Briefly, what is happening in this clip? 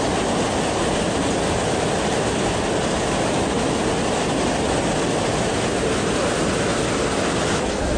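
Heavy rain pouring down in a steady, even rush, heard from under a covered walkway with glass side panels.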